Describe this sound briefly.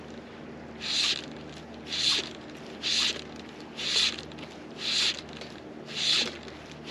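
Fly line being stripped in by hand through the rod guides.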